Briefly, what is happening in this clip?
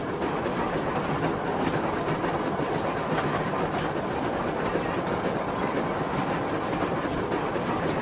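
Train running sound.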